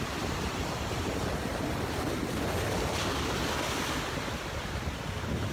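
Sea waves breaking and washing over shoreline rocks, with one louder wash about halfway through. Wind buffets the microphone, adding a low rumble.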